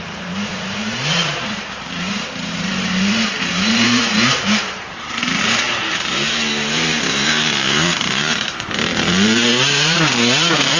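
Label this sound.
dirt bike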